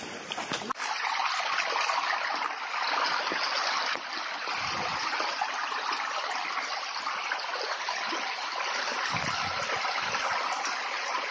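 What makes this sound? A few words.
stream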